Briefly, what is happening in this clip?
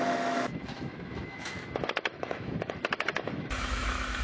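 Automatic gunfire in rapid bursts from a door-mounted machine gun and Kalashnikov-type rifles fired from inside a helicopter cabin, over the steady drone of the helicopter's engines and rotor.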